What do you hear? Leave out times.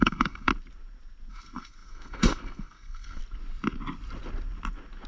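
Small waves slapping against an inflatable paddleboard over a steady low rumble of wind on the microphone, broken by a string of sharp knocks and clicks.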